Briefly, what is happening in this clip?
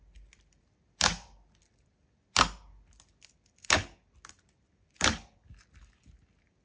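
Slime being pressed and squeezed by hand, making a run of sharp pops and crackles.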